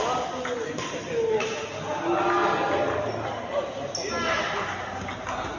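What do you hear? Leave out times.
Badminton doubles rally in a large hall: rackets hit the shuttlecock with sharp cracks and shoes squeak in short high chirps on the court.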